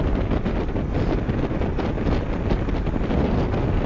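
Steady wind noise buffeting a rider's microphone on a motorcycle moving at highway speed. The mic has lost its foam windscreen.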